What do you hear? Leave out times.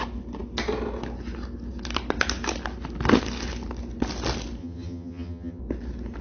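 A wrapped trading-card pack being torn open and its cardboard box opened by hand.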